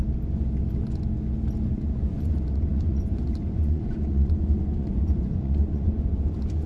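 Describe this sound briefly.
Four-wheel drive's engine running at steady revs while driving along a dirt track, heard from inside the cab, with a low rumble and scattered clicks and rattles.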